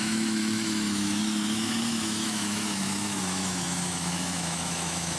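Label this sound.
tractor engine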